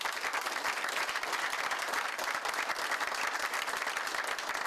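A room full of hockey players and staff applauding: loud, dense, fast clapping that holds steady throughout.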